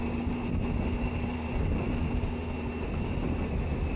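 Triumph Tiger 800 XRx's three-cylinder engine running steadily at low road speed, with wind and road noise, heard from on the moving motorcycle.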